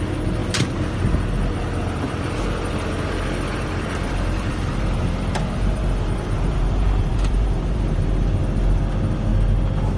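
2005 GMC C5500 dump truck's engine idling steadily, with one sharp click about half a second in.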